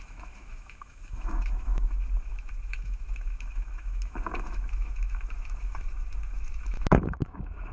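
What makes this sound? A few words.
underwater ambience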